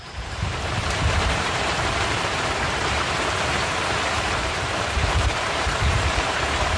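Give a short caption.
Steady rain hissing down at the waterside, with wind rumbling on the microphone.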